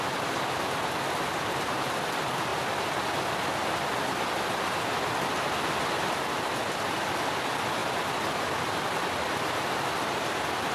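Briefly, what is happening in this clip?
Steady rain falling on garden plants, an even hiss with no thunder or single drips standing out.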